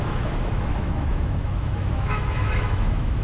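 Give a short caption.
Kenworth W900 semi truck's diesel engine running under way, with its pitch shifting several times.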